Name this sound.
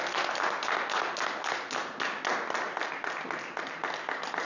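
applause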